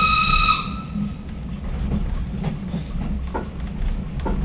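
A steam locomotive's whistle sounds one steady note and cuts off under a second in, leaving the low rumble of the train running along the rails with a few short knocks.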